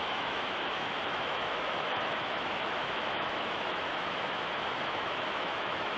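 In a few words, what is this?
microphone hiss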